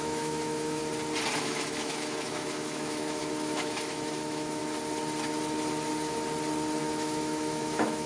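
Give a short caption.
Model 198 5.3 hp single-phase electric hammer mill running steadily while it grinds wood sawdust and chunks through its fine 2 mm screen, giving a steady hum over a rushing hiss.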